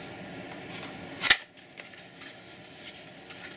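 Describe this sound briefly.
Trading cards being handled: cards sliding and flicking against each other, with scattered light clicks and rustles from plastic and cardboard deck boxes.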